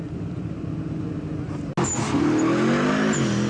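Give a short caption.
Subaru Impreza GT's turbocharged flat-four engine revved hard, its pitch rising and falling again and again as the car slides on loose gravel, with tyres scrabbling and skidding.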